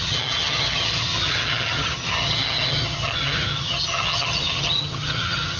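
Ground cherry leaves and stems rustling as a hand moves through the plants, with faint irregular taps and scrapes over a steady low hum.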